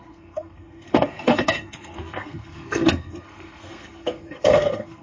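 Metal cookware clanking on a gas stove as a kadai is set down onto the burner's pan supports: a cluster of knocks and clinks about a second in, another near three seconds and one more near the end. A faint steady hum runs underneath.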